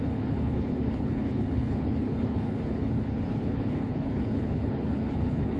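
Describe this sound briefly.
Jet airliner cabin noise in cruise: the steady rush of the engines and airflow heard inside the cabin, with a steady low hum underneath.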